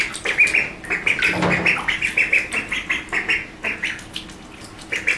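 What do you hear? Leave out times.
Indian runner ducklings peeping in rapid runs of short high calls with brief pauses, over light splashing of bathwater.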